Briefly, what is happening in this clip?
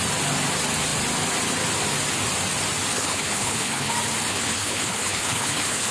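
Heavy monsoon rain falling steadily.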